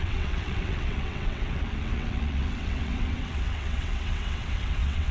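Wind buffeting the microphone in an open field: a steady low rumble with a rushing hiss over it, and a faint hum about a third of the way in.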